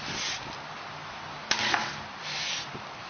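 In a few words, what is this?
sledgehammer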